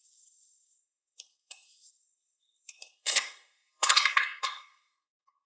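Scissors snipping into a rubber balloon filled with white slime, a few small clicks, then loud wet squelching and crackling about three and a half to four and a half seconds in as the balloon is cut open and the slime spills out onto a glass dish.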